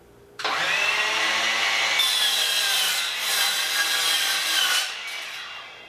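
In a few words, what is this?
miter saw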